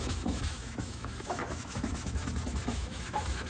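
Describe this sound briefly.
A headlight restoration wipe scrubbed rapidly back and forth over an oxidised plastic headlight lens.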